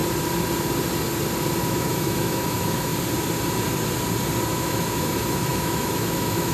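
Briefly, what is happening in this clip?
Steady machinery noise, running evenly throughout, with a thin high whine held on one pitch over it.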